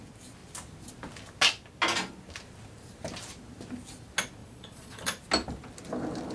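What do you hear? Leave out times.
Irregular metallic clinks and clicks of steel parts being handled at a lathe chuck as a threaded test piece and nut are worked loose.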